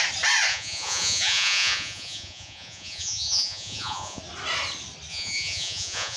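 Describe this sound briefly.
Burrowing parrots (Patagonian conures) screaming.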